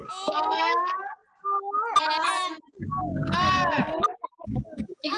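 Young children's high-pitched voices calling out over an online video call: several short utterances with brief pauses between them.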